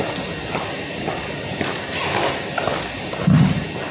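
Boxing workout footwork: shoes shuffling and tapping on a gym floor, with light knocks and glove contacts, then one heavy low thump about three and a half seconds in.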